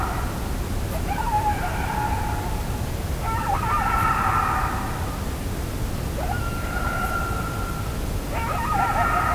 SMIP RANCH, D.R.A.P., San Mateo County, CA, USA - Coyotes at Night
Coyotes at night